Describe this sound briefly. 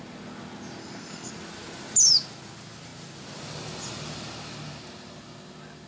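Female white-eye (pleci) calling for a male.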